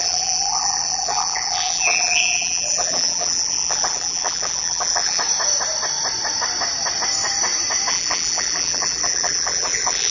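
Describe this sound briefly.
Kloss's gibbons singing: a series of repeated whooping notes that slide up and down.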